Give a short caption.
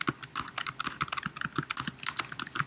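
Typing on a computer keyboard.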